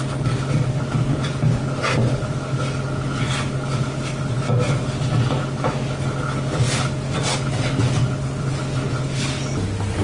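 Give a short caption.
Hands braiding soft bread dough on a wooden cutting board: irregular soft taps, knocks and slaps as the strands are lifted, crossed and pressed down.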